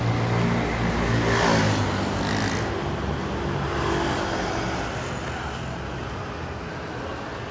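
A motor vehicle passing close by in street traffic, its engine note sliding down as it goes past about two seconds in, then fading away.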